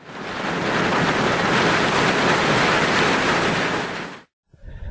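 A steady rushing, hissing noise that fades in quickly and cuts off abruptly after about four seconds.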